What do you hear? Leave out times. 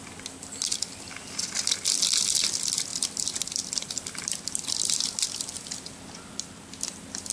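Eastern gray squirrel feeding in a pile of bird seed right at the microphone.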